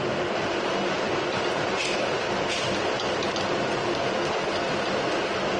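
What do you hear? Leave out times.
Steady hiss of appe frying in ghee in a cast-iron appe pan on a gas burner, with a metal spoon clicking against the pan several times as the appe are turned.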